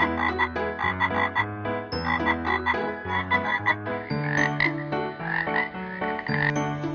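Frogs croaking in quick runs of four or five croaks, over steady pitched notes that step up and down. A high hissing shimmer comes in near the end.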